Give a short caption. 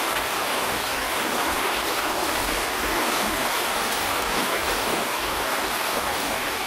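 Flowing stream water: a steady, even rushing.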